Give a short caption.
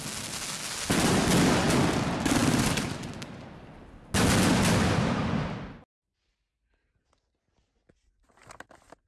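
Fireworks.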